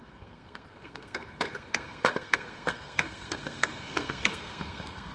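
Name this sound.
pogo stick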